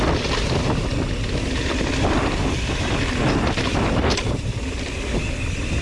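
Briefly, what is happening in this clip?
Wind rushing over a ride-mounted camera microphone, with the rumble of mountain-bike tyres and the rattle of the bike over rocky trail, and sharp knocks here and there as it hits rocks.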